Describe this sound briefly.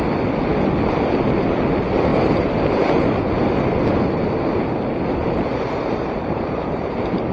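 Wind buffeting the microphone of a camera riding along on a moving mountain bike.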